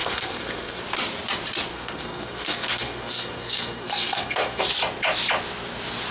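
A cockatoo's claws clicking and tapping on a hard floor as it walks: a run of sharp, irregular clicks that starts about a second in and stops near the end.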